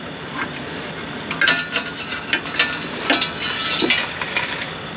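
Hand tool clicking and scraping against a small go-kart engine's throttle linkage as the throttle cable is loosened and shifted: scattered light metallic clinks over rubbing, with the sharpest clinks about one and a half and three and a half seconds in.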